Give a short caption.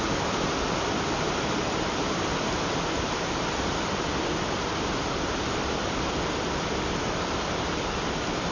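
Heavy rain pouring steadily, a dense even hiss.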